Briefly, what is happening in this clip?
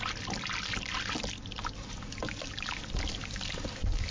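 Hands sloshing and splashing in a basin of muddy water while a soaked block of pure sand crumbles apart in it, with uneven splashes and trickles.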